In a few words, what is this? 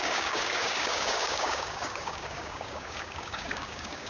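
waves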